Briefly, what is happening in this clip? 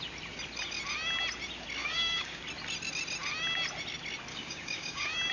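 Several birds calling.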